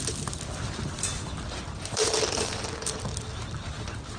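Briard puppies moving about on concrete: faint scattered pattering and clicking of paws and claws, with a brief louder rustling scuffle about two seconds in that fades over about a second.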